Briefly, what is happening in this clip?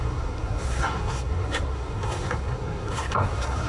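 Scattered small clicks and knocks of a metal spoon and a tin can handled on a tabletop.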